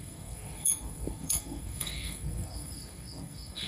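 Two sharp metallic clicks, about a second and a second in, against near silence: a steel pick tapping on a hydraulic gear pump's wear plate as a seal is worked into its groove.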